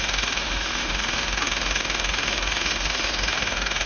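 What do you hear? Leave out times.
Engine of a truck-mounted boom lift idling steadily, with an even low throb.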